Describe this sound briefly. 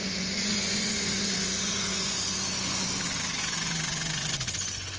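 Diesel John Deere pulling tractor under full load dragging a sled, its engine note sinking slowly as the sled bogs it down.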